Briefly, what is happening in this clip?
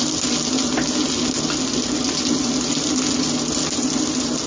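Butter sizzling in a hot nonstick griddle pan, a steady hiss with many small crackling pops, as pancake batter is scooped in. A steady low hum, the air fryer running, sits underneath.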